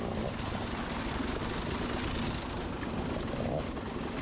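Husqvarna 300 two-stroke enduro motorcycle engine running steadily as the bike is ridden over rough trail. The engine has a newly rebuilt clutch, gearbox, piston and cylinder and is being run in.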